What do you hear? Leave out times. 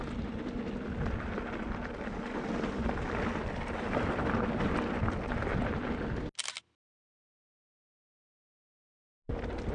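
Riding noise of a mountain bike on dry dirt singletrack: steady wind buffeting on the bike-mounted microphone mixed with tyre and trail rumble.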